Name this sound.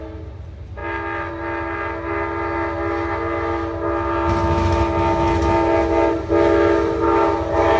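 train horn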